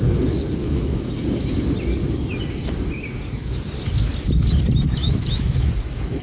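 Distant thunder rolling in a steady low rumble that swells louder about two-thirds of the way in. Small birds chirp in quick, high notes through the second half.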